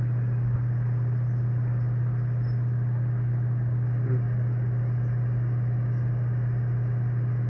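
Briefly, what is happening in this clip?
Steady low hum.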